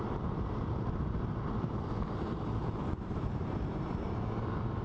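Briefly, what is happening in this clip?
Yamaha Aerox scooter's single-cylinder engine and drivetrain running steadily at road speed, with wind noise on the microphone.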